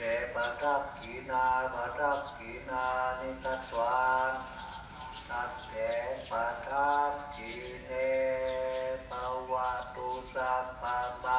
Soundscapes > Urban
Recording of a Buddhist monk speaking in Chiang Khong, Thailand. Calm voice, spiritual tone, with occasional background temple sounds.